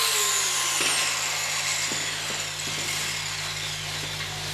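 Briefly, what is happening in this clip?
Stick welding on steel pipe with a cellulose 6010/8010 electrode.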